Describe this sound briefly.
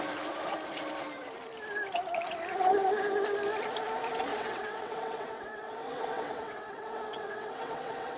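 Oset 24R electric trials bike's motor whining as it climbs a hill, its pitch wavering, dipping and rising again with speed.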